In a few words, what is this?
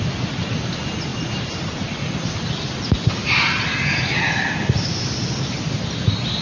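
forest ambience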